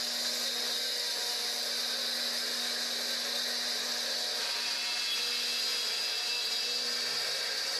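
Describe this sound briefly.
Pipe mill's circular cut-off saw running on a welded steel tube, over the steady noise of the mill.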